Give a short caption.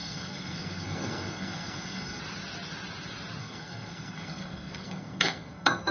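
Water poured into a hot kadhai of cucumber and tomato curry, giving a steady hiss that slowly fades.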